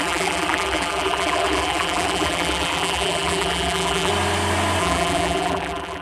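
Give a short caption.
Hino truck diesel engines.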